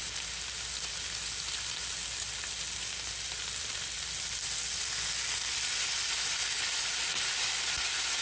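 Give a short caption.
Pork slices and green peppers sizzling in a hot frying pan during a stir-fry.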